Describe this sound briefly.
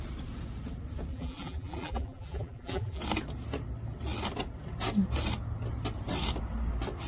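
Soft rubbing and scraping with irregular light clicks as a fingertip pushes the minute hand of a wall clock around its face, over a steady low rumble.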